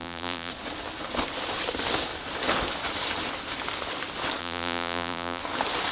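A tarp rustling and crinkling as it is unfolded and shaken out by hand, growing louder near the end as the sheet is lifted and spread.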